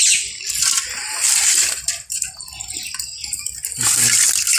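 Small wet fish flapping and sliding against each other in a metal pot as it is handled. The pot gives off a few irregular splashy rustles, the loudest about two seconds in.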